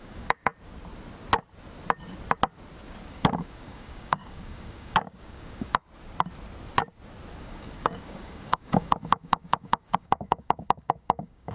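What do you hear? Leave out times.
Knife chopping food: irregular single strokes.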